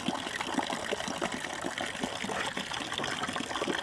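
Water pouring in a steady stream from a stone spout of a traditional stone tap (dhunge dhara) and splashing below.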